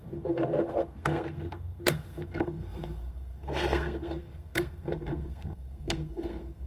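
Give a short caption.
Small magnetic balls snapping together in irregular sharp clicks, mixed with longer rasping rattles as clusters of balls are rolled and rubbed against one another.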